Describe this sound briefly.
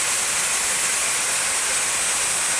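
Homemade portable sawmill running, a steady, unbroken machine noise with a strong high hiss.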